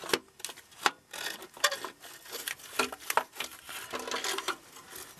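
Sheet-metal valve cover of a Dodge 318 V8 being worked loose off the cylinder head by hand: irregular clicks, knocks and short scrapes of metal as it shifts against the head and the wiring around it.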